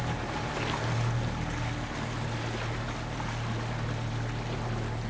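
Boat's outboard motor running at a steady speed, a constant low drone, with water and wind noise over it.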